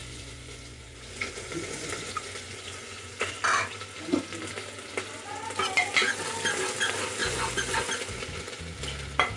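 Chopped onion sizzling as it fries in hot mustard oil in an aluminium pressure cooker, with a metal ladle stirring it and knocking against the pot several times.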